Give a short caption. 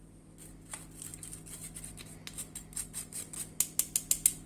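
Fine-mesh metal sieve tapped by hand to sift baking powder.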